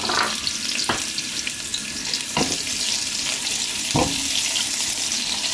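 Chopped onion sizzling in hot oil in a non-stick kadhai as a spatula stirs it. The spatula knocks against the pan three times.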